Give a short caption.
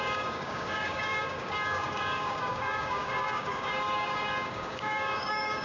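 Many car horns honking at once, overlapping and nearly continuous, with toots starting and stopping all the time over slow-moving street traffic.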